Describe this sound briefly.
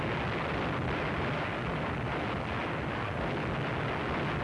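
Battleship USS North Carolina's secondary guns firing in a continuous barrage, the shots running together into one steady, dense rumble.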